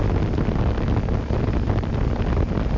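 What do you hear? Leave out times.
Steady buzz of a small camera drone's electric motors and propellers, with a low hum and a thin high whine holding level under a noisy wash.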